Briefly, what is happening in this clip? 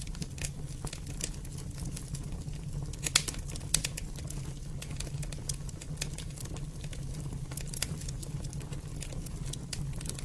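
Fire crackling, with many quick sharp pops over a steady low rumble of flames.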